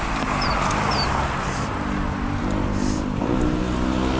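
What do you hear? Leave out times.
A motor vehicle engine running close by and growing louder; its pitch rises.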